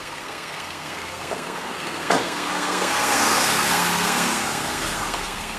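Steady street traffic noise with a road vehicle passing, swelling to a peak about three and a half seconds in and then fading. A single short knock comes just before the swell.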